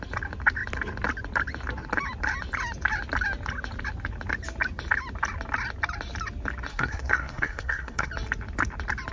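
Baby monkey feeding from a milk bottle, making many small, rapid squeaky sounds and sucking clicks.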